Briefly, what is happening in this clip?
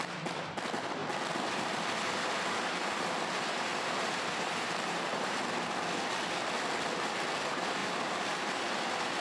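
A long hanging string of firecrackers going off.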